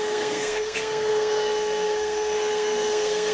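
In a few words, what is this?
shop vacuum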